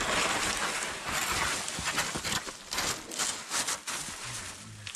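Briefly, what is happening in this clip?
Footsteps crunching through wet spring snow and forest litter, an uneven run of steps.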